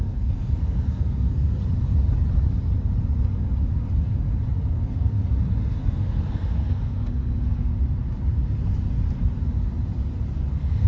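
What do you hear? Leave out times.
Car engine and tyre rumble heard from inside the cabin while driving.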